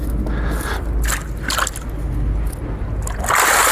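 Water streaming and splashing off a mesh keepnet as it is hauled up out of the river. This starts suddenly and loud about three and a half seconds in, after a few faint splashes.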